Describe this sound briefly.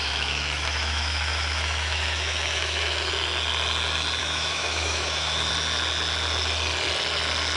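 Makita rotary polisher running a compounding pad over car paint for paint-correction compounding: a steady motor hum whose pitch steps up late on.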